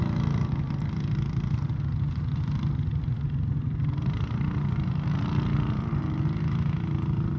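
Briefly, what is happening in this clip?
Small CycleKart engines running around a dirt track, their pitch rising and falling as the karts accelerate and slow for the corners.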